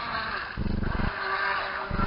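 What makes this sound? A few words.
model boat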